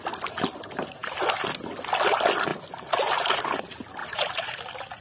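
Muddy water sloshing and splashing in a basin as a hand swishes a toy truck through it, in uneven surges, the strongest in the middle.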